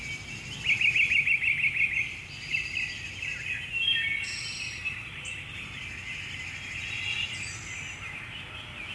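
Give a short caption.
Several birds calling and chirping.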